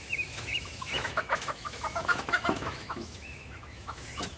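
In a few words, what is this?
chicken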